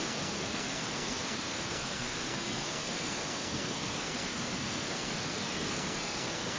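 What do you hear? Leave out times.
Steady, even hiss, brightest in the treble, with nothing else standing out.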